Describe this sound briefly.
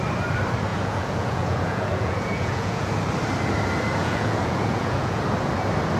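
Steady seaside ambience: wind rumbling on the microphone under an even hiss of distant surf, with no distinct event.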